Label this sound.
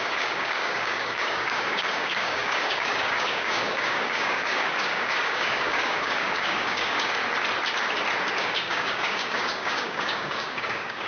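audience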